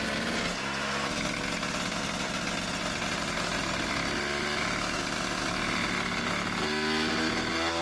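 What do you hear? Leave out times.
100cc 2Fast-kitted Minarelli AM6 two-stroke single running on a roller dyno: it holds steady revs.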